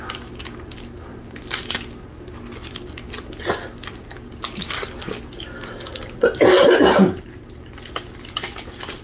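A person coughs loudly once, in a short run of pulses about six seconds in, over soft clicks and rustles of trading cards being handled.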